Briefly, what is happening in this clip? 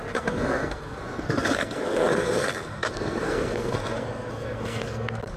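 Skateboard wheels rolling over a concrete skatepark bowl, a rough, steady rolling noise, with several sharp clacks from the board and trucks spread through it.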